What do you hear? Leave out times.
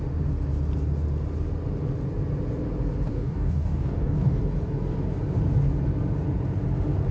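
Honda City's engine and tyre rumble heard from inside the cabin while driving, a steady low drone that swells and eases a little with the throttle.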